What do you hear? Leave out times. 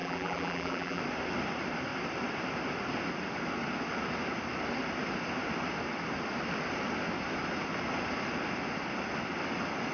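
Fast-flowing water churning into white foam: a steady, even rush of water with no breaks.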